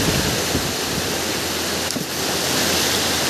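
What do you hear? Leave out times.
Rushing mountain river water, a steady loud rush throughout.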